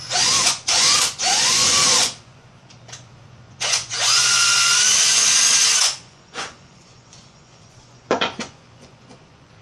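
Cordless drill with a quarter-inch bit boring a hole through a wooden yardstick: three short bursts of the motor winding up in the first two seconds, then a longer steady run of about two seconds in the middle. A few brief clicks follow near the end.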